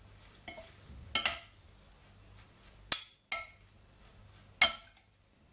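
Salad being tossed in a ceramic bowl with a serving utensil: the utensil clinks sharply against the bowl about five times, a second or so apart, with soft stirring of the leaves in between.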